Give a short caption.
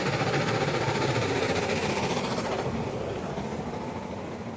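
LMS Stanier 8F 2-8-0 steam locomotive working hard as it passes close by, its exhaust beating rapidly.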